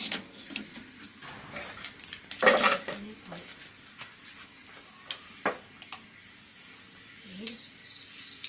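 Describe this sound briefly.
Scattered clinks, knocks and clatters of cooking utensils being handled at a wood fire: fire tongs, a soot-blackened kettle and a plastic cup.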